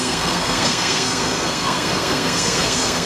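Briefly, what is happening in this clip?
A 2M62U twin-section diesel locomotive's two-stroke diesel engines running under load as it hauls a container freight train past. The wagons roll by over the rails with a steady high-pitched wheel squeal from the curve.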